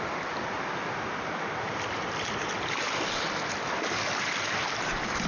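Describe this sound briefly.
River water rushing steadily around an inflatable boat on the current.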